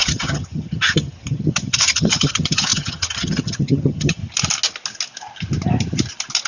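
Foil pouch of a Polaroid Color 600 film pack crinkling as it is torn open and handled, a rapid, irregular run of sharp crackles with duller handling noise underneath.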